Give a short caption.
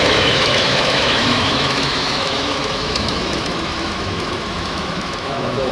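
H0-scale model electric locomotive and passenger coaches running along layout track.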